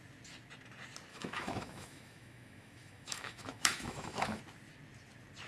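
Stiff photobook pages turned by hand in a ring binder: soft paper rustles and flaps, with a few sharp page snaps, the loudest a little under three and a half seconds in.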